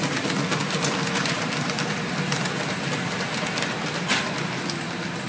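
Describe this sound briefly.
HO-scale model trains running on the layout's track: a steady whirr full of fine clicking from wheels over the rails.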